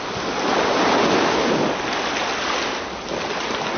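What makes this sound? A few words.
waves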